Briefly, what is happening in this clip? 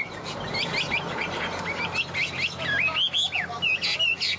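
Chinese hwamei singing: a continuous run of whistled phrases that slide up and down in pitch.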